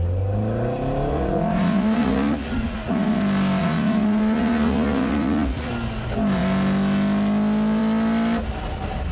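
Toyota dual-VVT-i BEAMS 3S-GE four-cylinder on individual throttle bodies, heard from inside the bakkie's cab, revving up hard through the gears on a mild pull. Two upshifts break the climb, about two and a half seconds in and again about five and a half seconds in, and the throttle lifts near the end.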